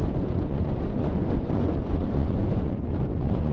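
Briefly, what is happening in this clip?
Strong wind blowing across the microphone: a loud, steady, low rushing noise that carries on unbroken.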